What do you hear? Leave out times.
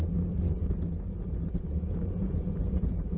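Wind rushing over the microphone of a camera riding along in a bicycle criterium, heard as a steady low rumble.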